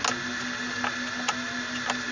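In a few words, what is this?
wood handling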